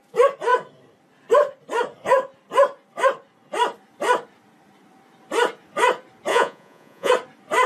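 A large shepherd-type dog barking sharply and repeatedly, about sixteen loud barks in quick runs with one short pause partway through, aimed at a washing machine with its drum turning.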